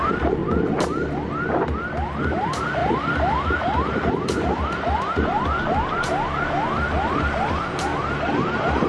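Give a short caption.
Police patrol car siren in fast yelp mode.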